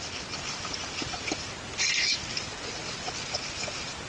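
Metal teaspoon stirring wet filling plaster in a bowl: faint scattered clicks and scrapes of the spoon against the bowl, with one brief, louder scrape about two seconds in.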